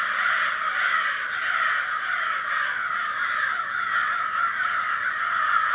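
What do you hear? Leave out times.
A large flock of crows cawing continuously, many calls overlapping into a steady racket.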